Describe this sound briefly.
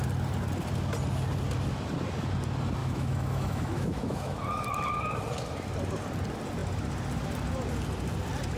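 A steady low hum of outdoor street background.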